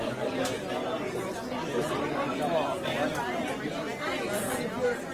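Background chatter: several people talking at once in a room, with no words clear.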